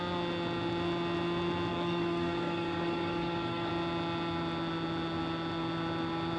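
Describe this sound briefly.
Big Stick 60 RC model airplane's engine and propeller running at a steady, even pitch in flight, heard from on board.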